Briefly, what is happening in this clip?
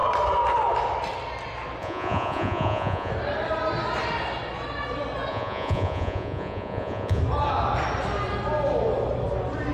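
Dodgeballs bouncing and thudding off the gym floor and walls in repeated sharp hits, with players shouting, all echoing in a large gymnasium.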